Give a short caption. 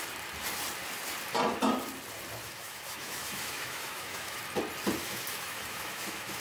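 Chopped greens being scooped by plastic-gloved hands from a plastic colander into a steel pot: rustling and crackling of the wet greens and gloves, with irregular light taps and knocks of the colander and pot.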